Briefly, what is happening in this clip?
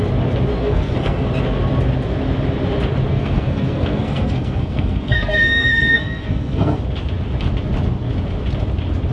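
Manx Electric Railway Winter Saloon tramcar running along the line, heard from inside the wooden saloon.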